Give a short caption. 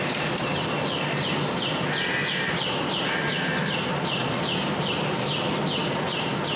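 Outdoor bird sounds over a steady background hum.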